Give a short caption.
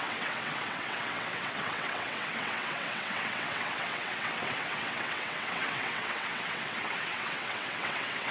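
Hailstorm: hail falling heavily and hitting the ground in a dense, steady patter with no let-up.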